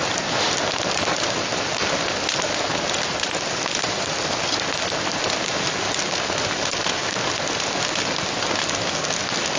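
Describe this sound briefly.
Wood campfire crackling.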